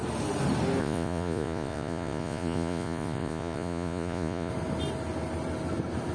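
Caterpillar 120K motor grader's diesel engine idling steadily, heard from inside the cab. A faint steady higher tone joins in about one and a half seconds in.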